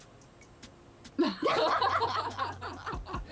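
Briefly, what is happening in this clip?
Girls laughing over a video-chat connection.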